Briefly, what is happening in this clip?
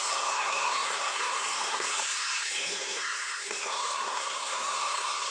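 Radio-controlled dump truck driving over dirt: a steady high electric-motor and gear whine with scattered clicks and crackles from the wheels on loose soil.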